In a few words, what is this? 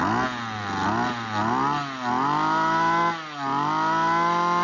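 brush cutter engine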